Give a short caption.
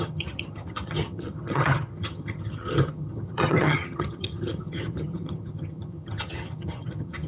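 Eating at a table: chopsticks and utensils clicking and scraping against bowls and plates, with chewing.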